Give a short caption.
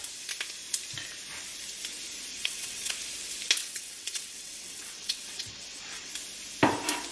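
Hot fat in a small nonstick frying pan sizzling, with many clicks and scrapes of a plastic spatula and the pan being handled.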